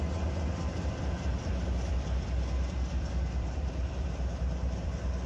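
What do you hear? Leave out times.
Union Pacific freight train passing close by: diesel locomotives running with a steady low rumble, and empty covered hopper cars rolling past on the rails.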